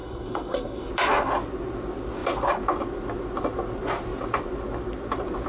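Small metallic clicks and taps of coax connectors and a 1 dB attenuator pad being handled and fitted to a spectrum analyzer's ports, about ten in all, the loudest about a second in. A faint steady hum lies under them.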